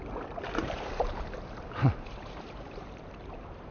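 Shallow river water lapping and splashing lightly around hands and legs as a sockeye salmon is released and the man wades, with a short, louder low sound about two seconds in.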